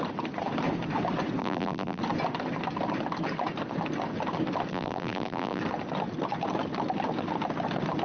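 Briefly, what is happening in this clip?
Hooves of a horse team clip-clopping at a walk on a wet paved road, as the horses draw a caisson.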